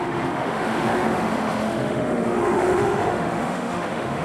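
A pack of Pro Truck race trucks' engines running at speed as they pass, growing louder to a peak about three seconds in, then easing off.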